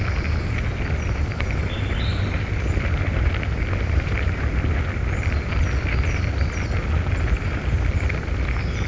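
Wood ants crawling over their nest mound of conifer needles, picked up by a contact microphone: a dense, steady crackling rustle of fine ticks over a low rumble. A few short bird chirps come through faintly past the middle.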